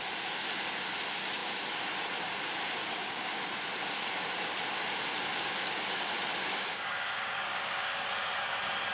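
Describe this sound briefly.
A John Deere X9 1100 combine harvester runs steadily under load while threshing wheat, a loud rushing machine noise.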